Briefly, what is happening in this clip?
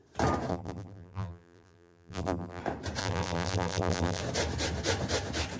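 Kitchen work at a tiled counter.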